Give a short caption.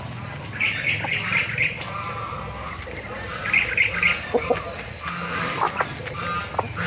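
Chickens clucking in short, pulsing bursts while feeding, one group of calls after another.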